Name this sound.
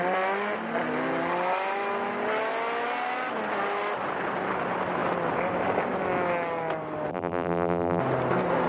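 race car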